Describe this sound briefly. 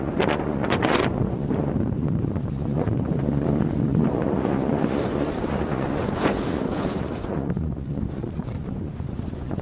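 Wind rushing over a 360 camera's microphone as a skier glides downhill, with the hiss of skis sliding on packed snow, swelling and easing with each turn.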